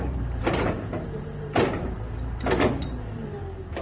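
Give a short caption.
Komatsu PW150 wheeled excavator's diesel engine running steadily while its hydraulics work the boom and bucket.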